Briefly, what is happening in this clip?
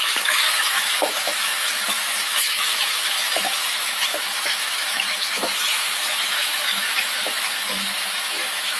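Marinated chicken pieces frying in hot coconut oil in a pan, a steady sizzle with small pops and spatters as pieces are added.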